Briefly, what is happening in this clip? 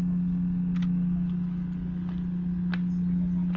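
A steady mechanical hum at one constant low pitch, like an engine or motor running, with a few faint clicks over it.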